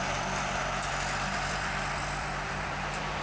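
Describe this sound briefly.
Road traffic passing close by: cars and heavy diesel trucks go past one after another.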